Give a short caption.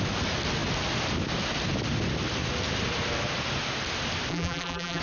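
Heavy rain pouring steadily in a thunderstorm.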